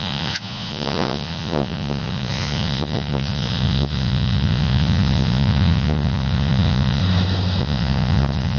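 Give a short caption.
Dewulf RA 3060 self-propelled potato harvester working in the field.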